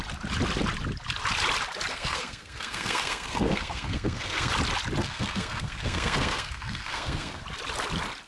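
Packraft on a shallow river: rushing, splashing water with heavy low rumble on the microphone. It starts abruptly and eases off near the end.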